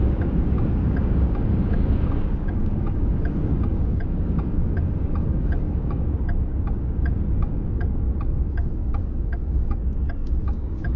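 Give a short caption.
Steady engine and tyre rumble inside a moving minivan's cabin, with the turn-signal indicator ticking evenly as the van takes a turn.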